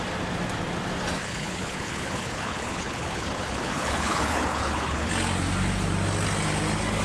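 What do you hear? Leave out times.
Road traffic noise: motor vehicle engines running with a steady low hum that shifts a few times.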